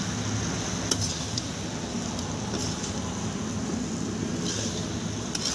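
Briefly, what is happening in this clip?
Meat and masala sizzling in a metal kadhai while a steel ladle stirs and turns it, scraping and clinking against the pan at irregular moments. This is the bhuna stage, the meat being fried dry in its spice paste before water goes in.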